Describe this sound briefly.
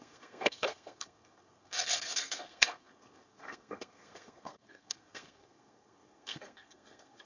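Hand work on a motorcycle handguard mount: scattered clicks and knocks of the guard's parts, bolt and tools being handled.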